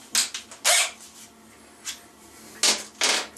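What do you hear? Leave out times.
An irregular string of sharp clicks and clatters of hard tools being handled while a drill bit is picked out.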